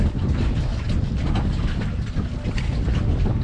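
Wind buffeting the microphone: a loud, steady low rumble with scattered faint crackles above it.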